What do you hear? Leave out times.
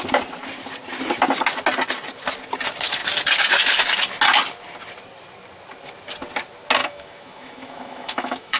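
Paper template being handled and pressed onto a wooden board, with a run of small clicks and taps.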